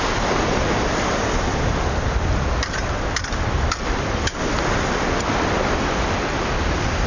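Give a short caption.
Steady rushing noise of surf washing up the beach, heaviest in the low end.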